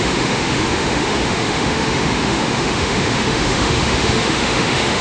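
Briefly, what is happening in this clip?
Ocean surf breaking and washing up a sandy beach, a steady rushing roar with wind on the microphone.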